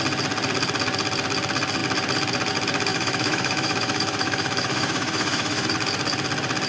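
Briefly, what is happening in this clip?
Film projector running with a fast, even mechanical clatter and a constant whine.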